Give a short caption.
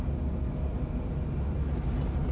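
Scania OmniCity double-decker bus on the move, heard from inside the lower deck: its engine and drivetrain give a steady low drone over road noise.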